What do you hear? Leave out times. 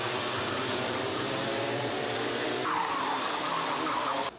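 Racing kart engines at high revs, their pitch rising and falling over and over as the karts accelerate and lift off through the corners.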